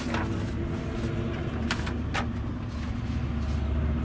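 Semi truck's diesel engine idling, a steady low drone heard inside the cab. Paper rustles on a clipboard as a page is turned near the start, with a couple more brief rustles about two seconds in.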